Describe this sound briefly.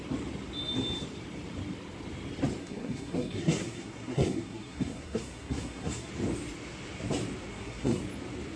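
Suburban electric multiple-unit (EMU) train running, heard from its open doorway: a steady rumble of wheels on rail, broken by irregular clacks and knocks as the wheels cross rail joints and points.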